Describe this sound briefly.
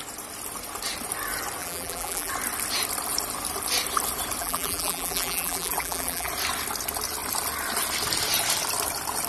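Water pouring from the plastic-bottle spouts of a small homemade stone fountain and splashing steadily into the pool below.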